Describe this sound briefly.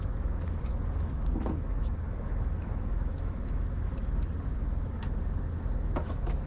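Steady low rumble aboard a small fishing boat at sea, the boat's engine and wind on the microphone mixed together, with a few faint clicks as a spinning reel is worked.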